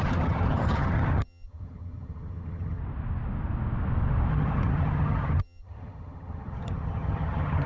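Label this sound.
ambient noise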